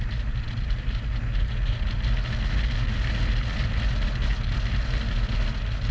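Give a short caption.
Motorcycle riding at road speed on a wet road: wind rushing over the microphone with the engine and tyre hiss underneath.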